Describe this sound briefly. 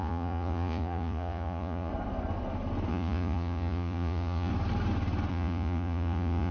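Yamaha YBR125's single-cylinder four-stroke engine running at a steady pace under way, with a low rumble of wind and road.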